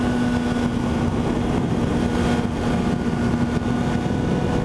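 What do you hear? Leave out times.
A 2006 Kawasaki ZX-10R's inline-four engine, breathing through a Two Brothers Racing M-2 VALE exhaust with the catalytic converter deleted, running at road speed over steady wind rush.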